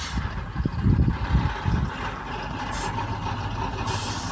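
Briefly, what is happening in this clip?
SKOT OT-64 eight-wheeled armoured personnel carrier's diesel engine running as it drives, picked up on a mobile phone, with a steady high whine over the engine note.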